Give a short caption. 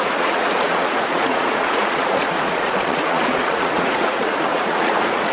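Fast, shallow river rushing steadily over a stony riffle, with water splashing around the legs of someone wading in it.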